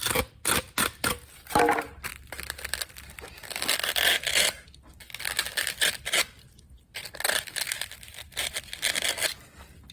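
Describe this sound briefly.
Foam board being cut by hand to trim its edges: irregular short strokes of cutting and tearing noise.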